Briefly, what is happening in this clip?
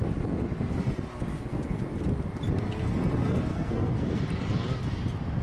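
Suzuki sportbike engine revving up and down over and over in short throttle bursts, its pitch rising and falling as the bike accelerates and slows through tight turns between cones.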